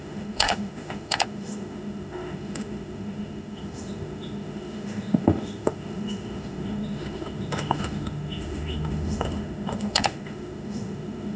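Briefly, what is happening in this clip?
Phone-box packaging being handled: a few sharp clicks and taps of the cardboard box and tray, and softer knocks as parts are lifted out. Small birds chirp faintly throughout, with brief high chirps falling in pitch.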